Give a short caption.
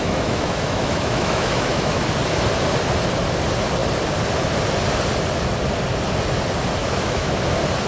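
Floodwater pouring over a concrete dam spillway and churning out of the dam's outlet gates: a steady, heavy rush of water.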